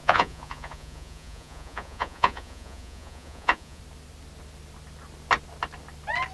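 Scattered small clicks and knocks of objects being handled on a floor, a few at a time with pauses between, over a faint steady hum. Some wavering pitched tones begin near the end.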